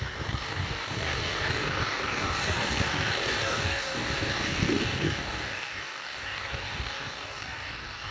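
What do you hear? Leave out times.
Mills .75 replica 0.75 cc single-cylinder diesel model engine running in flight on an RC model plane.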